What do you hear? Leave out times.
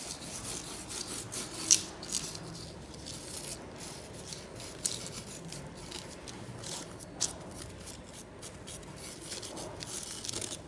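Fingertips rubbing and pressing coloured sand onto a sticky sand-art sheet: a gritty scratching full of small crackles.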